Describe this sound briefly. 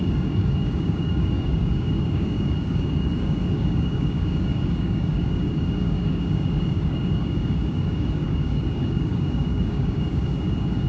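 Jet airliner cabin noise from a window seat over the wing of a Boeing 737 on its landing approach: a steady low rumble of the turbofan engines and the air flowing past, with a thin steady whine above it.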